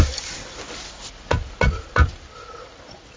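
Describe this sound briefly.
Sharp knocks of hollow concrete blocks being handled and set on a block wall.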